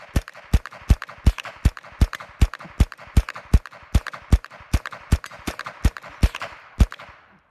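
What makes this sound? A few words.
gun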